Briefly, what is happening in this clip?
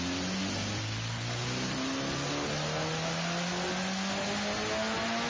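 Honda CBR1000RR inline-four engine, breathing through an Arrow full-system exhaust, running on a chassis dyno.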